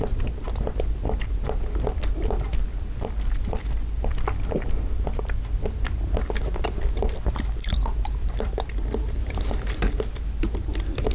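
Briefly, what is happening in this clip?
Close-up chewing of springy pineapple-flavoured konjac jelly cubes: wet squishing with many small, irregular sharp clicks from the mouth.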